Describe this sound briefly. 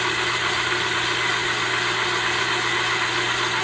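Portable cylinder boring bar running, its spinning cutter boring out the cast-iron sleeve of a Kawasaki 900 two-stroke jet ski cylinder. It is a steady machine drone with a low motor hum.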